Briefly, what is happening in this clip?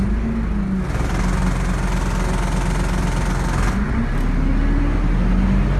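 2009 Scania N230UD bus's five-cylinder diesel engine heard from inside the saloon, its pitch rising and dropping back several times as the automatic gearbox changes up while the bus pulls away.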